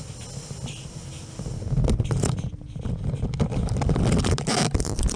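Wind rushing over a helmet-mounted camera's microphone during a parachute descent, then, from about one and a half seconds in, louder rumbling buffets with knocks and scraping as the skydiver touches down on the grass.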